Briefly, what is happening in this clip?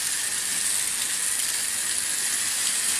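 Vintage Märklin H0 model trains running on metal M-track.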